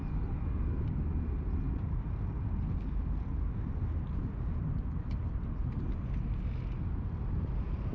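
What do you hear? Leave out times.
Street traffic and wind rumbling on the microphone of a moving bicycle, with a few faint clicks.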